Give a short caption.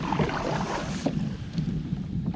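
Wind buffeting the microphone over water slapping against a kayak's hull.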